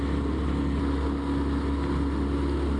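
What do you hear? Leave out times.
A sailboat's engine running steadily while under way, a constant drone with a steady hum.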